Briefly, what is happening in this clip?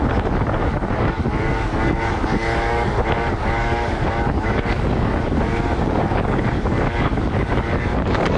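Small two-stroke moped engine running at high revs, its pitch wavering up and down with the throttle, with wind buffeting the helmet microphone.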